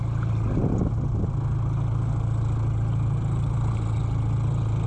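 Boat engine running steadily while trolling: an even low hum with a wash of noise over it.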